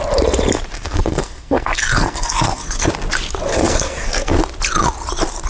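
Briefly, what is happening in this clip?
Close-miked crunching and chewing of small pink food cubes eaten by the spoonful, a quick run of short crisp crunches that goes on throughout.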